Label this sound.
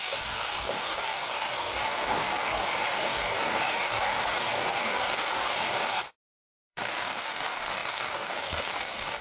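frying onions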